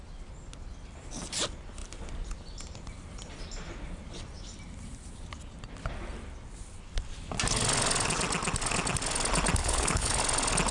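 Handling noises and small clicks as a starting cord is wound onto the flywheel hub of an ET6 model four-stroke petrol hit-and-miss engine, then about three-quarters of the way through a cord pull and the engine starts, running with rapid, rattly firing.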